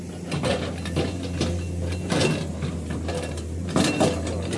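Construction-site machinery: a diesel engine running low and steady, with irregular metallic clanks and knocks, the loudest about four seconds in.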